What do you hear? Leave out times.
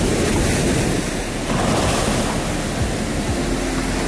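Ocean surf breaking on a sandy beach, with wind buffeting the microphone.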